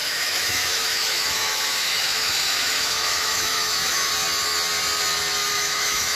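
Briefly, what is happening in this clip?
Angle grinder with a 6 mm grinding wheel grinding a hollow into a thick steel blade clamped in a vise, a loud steady whine with two short lighter moments.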